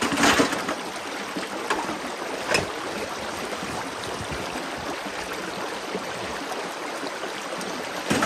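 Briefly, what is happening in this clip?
Creek water running steadily over rocks.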